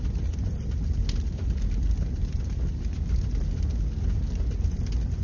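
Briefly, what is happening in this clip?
Crackling wood fire: scattered sharp pops over a steady low rumble.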